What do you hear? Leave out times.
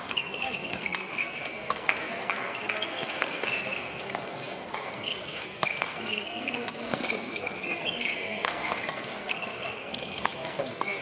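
Badminton doubles play in a large hall: sharp racket strikes on the shuttlecock and short squeaks of shoes on the court floor, with voices around the hall.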